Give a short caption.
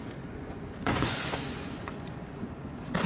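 A Dominator 'Tough Guys' 200-gram consumer fireworks cake firing its mine shots.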